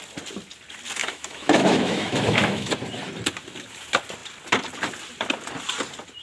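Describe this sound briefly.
Banana stems and leaves being cut and handled: a string of sharp cracks and snaps.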